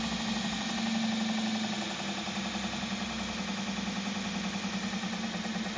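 Pruszyński belt grinder's single-phase motor, driven through a frequency inverter, running with its sanding belt spinning: a steady hum and belt whirr that slowly gets quieter as the speed is turned down on the inverter.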